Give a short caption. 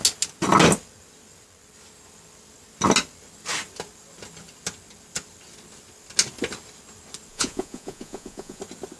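Hand-tool handling on plastic modular circuit breakers: a screwdriver clicking and scraping at the terminal screws as a jumper wire is fitted, and tools clattering on the workbench.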